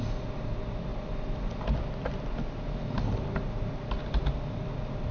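Computer keyboard keys pressed now and then, a few separate clicks with a short cluster about four seconds in, over a faint steady hum.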